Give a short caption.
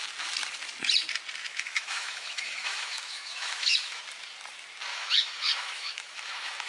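A row of standing matchsticks burning: match heads flaring one after another, with a few sharp crackles later on. Birds chirp now and then in the background.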